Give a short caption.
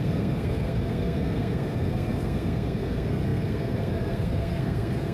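Steady cabin roar of an airliner's jet engines and airflow during the climb after takeoff, heard from inside the passenger cabin, with a faint steady whine over it.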